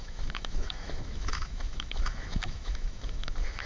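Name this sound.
footsteps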